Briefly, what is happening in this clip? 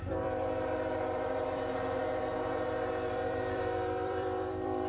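CSX ES44AH-led all-GE diesel locomotive consist approaching with a steady low engine rumble. Its chime horn sounds three long blasts for the grade crossing.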